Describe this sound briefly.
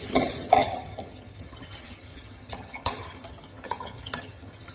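Metal ladle clinking and scraping against a pot as boiled quail eggs are scooped out of the water, in irregular knocks.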